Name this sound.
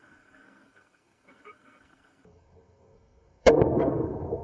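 rifle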